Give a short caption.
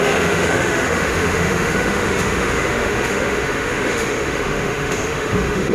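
Diesel engines idling steadily.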